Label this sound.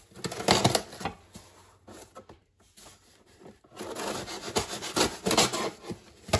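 scraping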